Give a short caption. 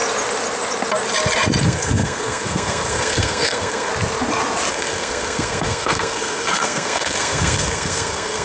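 Honeybees buzzing around an opened hive, a steady hum throughout.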